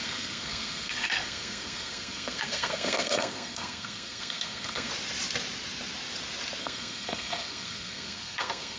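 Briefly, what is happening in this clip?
Unboxing and handling a SOTO ST-310 single gas burner: irregular sharp clicks, taps and rustles of the cardboard box and packaging being opened and the stove being handled on a wooden table.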